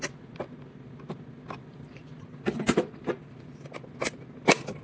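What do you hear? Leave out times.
Sharp plastic clicks and knocks as a clear plastic bean hopper is handled and seated on a coffee vending machine.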